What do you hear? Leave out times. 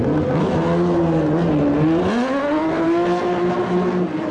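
Porsche 911 SC race car's air-cooled flat-six revving hard.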